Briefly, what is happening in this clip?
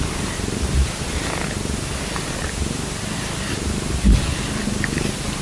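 Tabby cat purring faintly as it is brushed with a rubber grooming brush.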